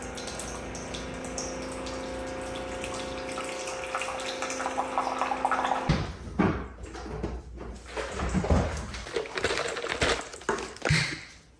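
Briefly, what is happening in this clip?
Keurig single-serve coffee maker brewing: a steady pump hum under coffee streaming and trickling into a ceramic mug, growing louder.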